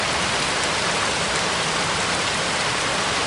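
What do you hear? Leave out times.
Steady, even hiss like falling rain, with no separate strokes or knocks standing out.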